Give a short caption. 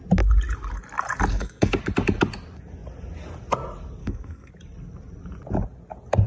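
A glass stirring rod clinks quickly against a glass beaker as goat-milk formula is mixed, with liquid sounds.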